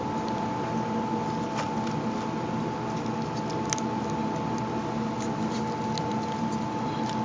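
A few faint plastic clicks and taps as a small plastic action figure is handled and posed, over a steady hum with a high tone.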